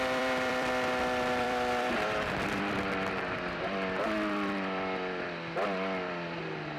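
Superbike engine heard from the bike itself: a steady high engine note at first, then the rider rolls off and downshifts several times, each shift marked by a quick throttle blip, so the engine note drops in steps as the bike slows. The wind rush fades as the speed comes down.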